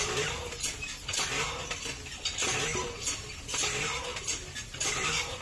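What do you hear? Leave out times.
Hands kneading and rubbing pieces of rohu fish with salt and turmeric in a steel bowl.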